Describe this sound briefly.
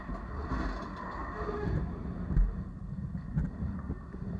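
Freight cars rolling directly over the rails, heard from between them: a steady low rumble of steel wheels on the track.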